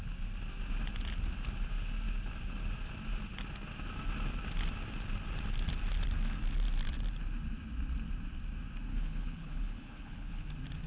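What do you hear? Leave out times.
Mini Cooper S driven hard through an autocross course, heard from a microphone mounted outside the car low by the rear wheel: a heavy wind rumble on the microphone mixed with engine and tyre noise, swelling and easing as the car accelerates and slows.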